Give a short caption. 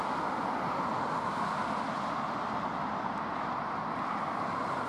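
Steady roar of road traffic passing close by, mixed with the jet engines of an Airbus A320 landing and slowing on the runway.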